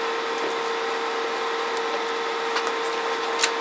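Steady electrical hum and whir of a radio test bench, with a few faint clicks of a microphone being handled and swapped.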